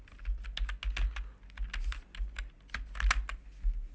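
Typing on a computer keyboard: a quick, uneven run of keystrokes entering a ticker symbol into a search box.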